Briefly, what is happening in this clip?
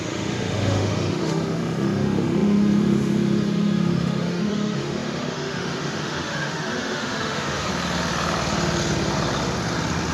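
A motor engine running nearby, its sound wavering and rising and falling.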